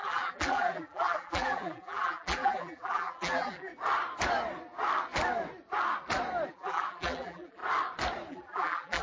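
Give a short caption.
Crowd of men doing matam.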